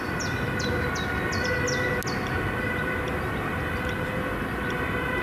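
Birds chirping in quick downslurred calls, two to three a second, over a steady distant tone with overtones. A single sharp click comes about two seconds in.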